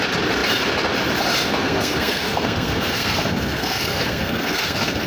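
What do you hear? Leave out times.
Passenger train running at speed through a tunnel, heard from an open door of the carriage: loud, steady rumble and rattle of the wheels on the rails.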